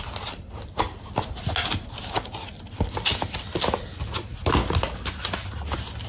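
Light handling noise: scattered small clicks and soft paper rustling, a little stronger about one and a half, three and a half and four and a half seconds in.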